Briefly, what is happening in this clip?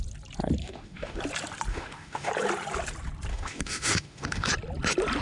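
Double-bladed kayak paddle stroking through calm water: blades dipping, splashing and dripping.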